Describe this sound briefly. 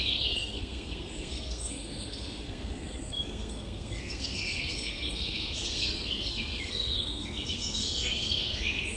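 Many birds calling and chattering together in dense, high-pitched waves, over a steady low background rumble.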